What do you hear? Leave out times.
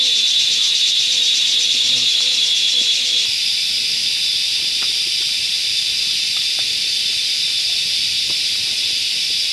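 A steady, high-pitched insect chorus throughout.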